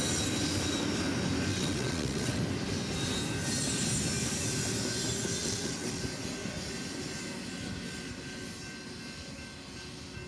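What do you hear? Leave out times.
Union Pacific freight train's double-stack container cars rolling past, wheels clattering and rumbling on the rails with stretches of high wheel squeal.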